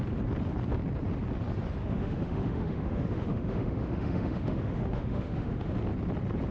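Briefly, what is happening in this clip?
Steady wind rush on the microphone over the low rumble of a car driving along a road, with no clear engine note.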